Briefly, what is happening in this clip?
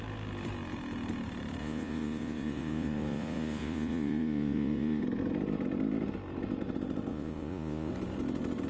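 Dirt bike engine being ridden, its revs climbing and falling over and over with throttle and gear changes.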